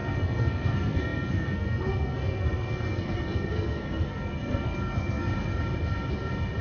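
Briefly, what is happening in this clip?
Freight train wagons rolling steadily past at a level crossing: a continuous heavy rumble of wheels on rail, with steady high-pitched ringing tones running over it.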